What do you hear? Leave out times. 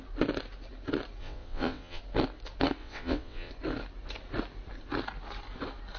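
Close-miked chewing of matcha shaved ice.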